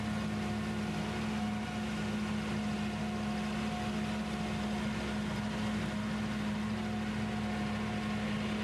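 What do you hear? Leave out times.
Claas Jaguar forage harvester running under load while cutting and chopping standing triticale, together with the diesel of a Case IH tractor hauling the trailer alongside.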